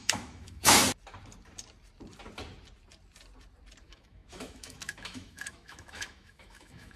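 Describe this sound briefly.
Metal hand tools and engine parts clicking and clanking as a timing chain tensioner is fitted and its bolt is run in with a ratchet.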